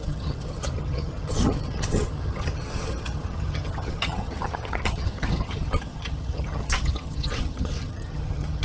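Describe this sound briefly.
A person biting and chewing a croissant sandwich with chicken slices: a dense run of small crunchy clicks and crackles from the pastry.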